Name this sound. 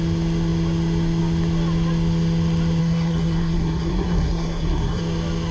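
turboprop aircraft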